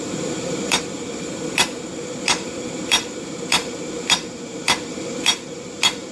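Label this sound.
hammer on anvil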